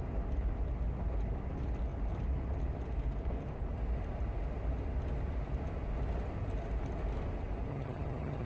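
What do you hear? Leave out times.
Boeing 747 cabin noise during the landing roll.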